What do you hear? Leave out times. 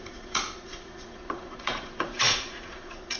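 Light plastic clicks and clacks as a blue plastic CRT filter and its black front bezel frame are handled and fitted together: about ten short taps.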